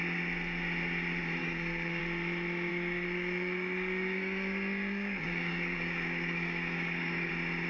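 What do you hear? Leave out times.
Suzuki GSR 750's inline-four engine heard from the rider's seat on track.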